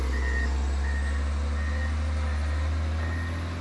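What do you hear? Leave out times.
John Deere 670GP motor grader's diesel engine running steadily as it works a dirt road.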